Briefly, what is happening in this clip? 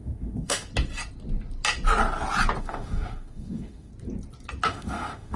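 Plastic slotted spoon scraping through sautéed kale in a nonstick skillet and knocking against the pan and a ceramic plate while serving, with a few sharp knocks among rougher scraping.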